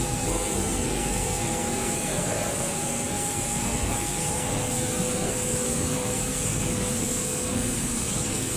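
HCT-530SV LED pick-and-place machine running: a steady mechanical hum and hiss, with a faint whine that shifts to a lower pitch about four and a half seconds in.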